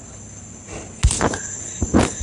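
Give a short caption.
Powdery freezer frost crunching: a few scattered clicks and taps.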